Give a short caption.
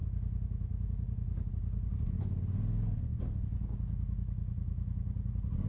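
Polaris RZR side-by-side's twin-cylinder engine running on a trail.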